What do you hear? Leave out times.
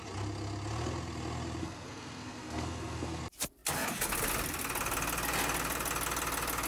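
Sound of a heavy vehicle's engine idling and revving, dubbed onto push-along toy vehicles that make no engine noise of their own.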